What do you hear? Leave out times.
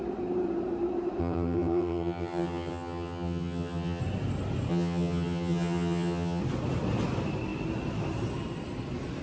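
London Underground Jubilee line train running, with a steady motor whine over its rumble.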